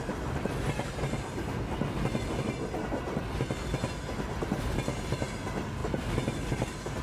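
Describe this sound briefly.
A train passing close by at speed, a continuous loud rumble with wheels clattering over rail joints in a steady repeating rhythm.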